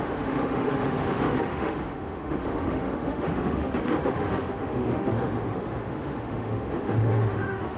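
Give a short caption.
Running noise heard inside the cabin of a JR E231 series commuter train.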